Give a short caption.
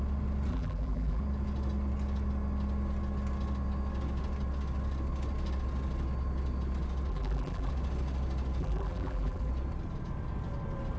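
Heavy dump truck's diesel engine running steadily at road speed, a deep drone heard from inside the cab.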